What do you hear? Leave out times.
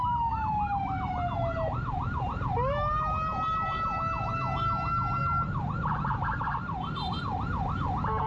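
Emergency sirens, loud and continuous: a fast warbling yelp runs throughout.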